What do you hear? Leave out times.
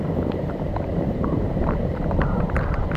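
Storm-force wind buffeting the microphone as a heavy, low rumbling rush, with scattered small ticks throughout.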